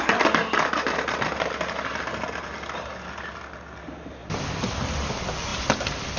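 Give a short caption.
Skateboard on concrete.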